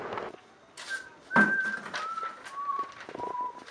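Someone whistling a slow falling tune: clear, held notes, each a step lower than the last, starting about a second in. A short knock comes about one and a half seconds in.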